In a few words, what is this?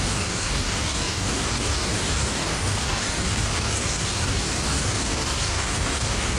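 noise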